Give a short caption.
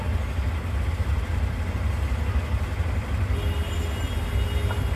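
Steady low rumble of an auto-rickshaw's engine and road noise, heard from inside its open, grille-sided cab.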